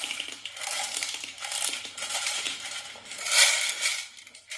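Plastic airsoft BBs tipped out of an AK high-capacity magazine, rattling as they pour into a BB container in uneven surges.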